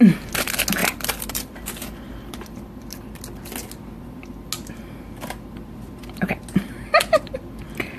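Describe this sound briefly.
Handling of small plastic makeup tubes, a liquid lipstick and a liquid eyeliner pen: caps pulled off and fitted, with scattered clicks and taps.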